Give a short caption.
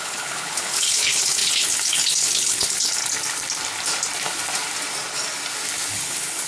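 Masala vadai patties of ground chana dal and rice deep-frying in hot oil.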